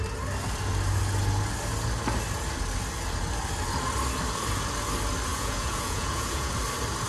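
Electric bowl-lift stand mixer running with its flat paddle, a steady motor whir as it beats an egg into creamed butter and sugar. The whir cuts off near the end.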